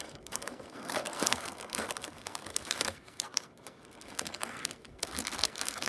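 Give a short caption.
A Heroclix foil booster pack being torn open and its foil wrapper crinkled by hand, in irregular bursts of tearing and crinkling with short pauses between.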